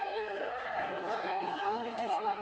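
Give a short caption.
Many voices talking and shouting over each other, a crowd's chatter.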